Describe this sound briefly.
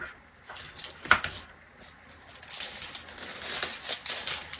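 Small plastic bags of diamond painting drills crinkling and rustling as they are handled.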